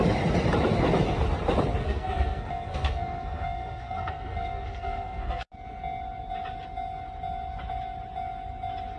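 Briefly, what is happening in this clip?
Kintetsu electric train passing.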